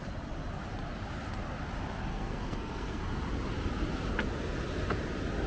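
Steady outdoor background noise, a low rumble with a light hiss over it, with a few faint ticks in the last two seconds.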